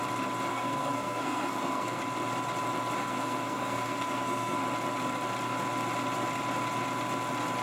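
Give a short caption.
Milling machine running steadily while a face mill cuts across the tops of aluminum mold blocks clamped in the vise, facing them flat: an even machine hum with a steady high whine.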